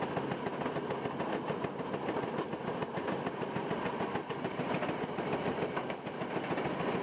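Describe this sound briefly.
Railroad motorcar (speeder) engine running steadily under way, a rapid, even putt-putt of exhaust pops over the rattle of the car rolling on the rails.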